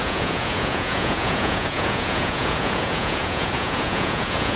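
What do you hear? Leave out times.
Compressed-air blow nozzle blasting sanding dust off a carved wooden sign.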